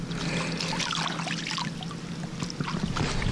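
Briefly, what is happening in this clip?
Water splashing and trickling as a wire-mesh keepnet is hauled up out of the shallows by its rope and let back down, in a run of short, irregular sloshes and drips.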